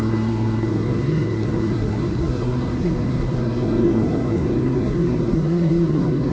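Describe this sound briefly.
Engine and road noise heard from inside a vehicle cruising steadily on a speedway lap.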